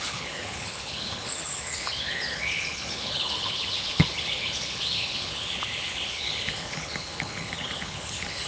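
European badgers, cubs at play, chittering and squeaking in rapid high trills. A single sharp snap about three and a half seconds in is the loudest sound, and a few light ticks follow later.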